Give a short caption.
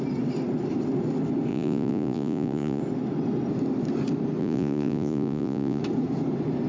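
Jet airliner cabin noise in flight: a loud, steady low rumble of engines and airflow heard from a window seat, unchanging throughout.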